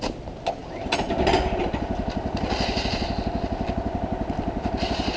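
Woodland Mills HM126 sawmill's Kohler engine catching about one and a half seconds in, then running steadily with a fast, even firing pulse.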